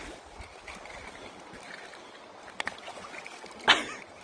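Shallow river water splashing and trickling as a German wirehaired pointer mouths a carp at the water's edge. Two quick clicks come a little under three seconds in, and one brief, louder sound about four seconds in.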